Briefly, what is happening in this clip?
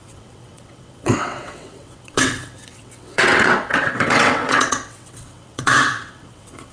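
Irregular clicks, knocks and scrapes of a Mugen CF-48 wheel center cap being pressed and worked by hand into an alloy wheel's center bore, the cap's edge knocking against the wheel.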